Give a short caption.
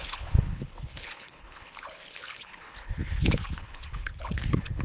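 Rice being washed by hand in a plastic basin of water.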